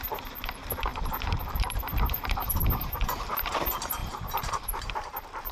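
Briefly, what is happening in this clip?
A dog running fast down a dirt trail, heard through a camera harnessed to its body: a dense, irregular patter of paw strikes and jolts rattling the mount, with the low rumble of its motion.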